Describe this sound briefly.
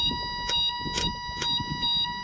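Ignition points on a Case 1835B skid steer's distributor flicked open and shut by hand.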